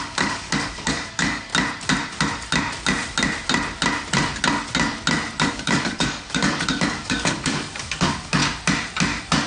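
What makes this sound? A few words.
hammer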